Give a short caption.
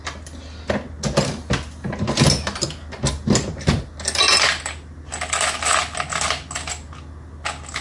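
Dillon RL550B progressive reloading press worked by hand to load .223 rounds: brass cases and bullets clinking and the press clicking and clacking as it is cycled. The sharp metallic clicks come at irregular intervals, many in quick clusters, a few with a short ring.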